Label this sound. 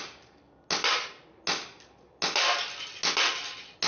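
airsoft pistol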